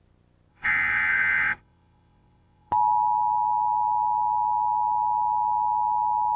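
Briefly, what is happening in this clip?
Emergency Alert System Required Monthly Test tones.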